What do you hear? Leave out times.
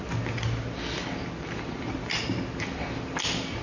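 Fingers picking at and tearing tandoori chicken lollipop meat on a plate: irregular soft clicks and taps.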